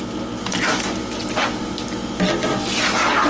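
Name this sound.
spatula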